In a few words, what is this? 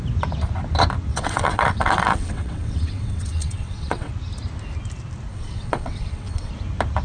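screws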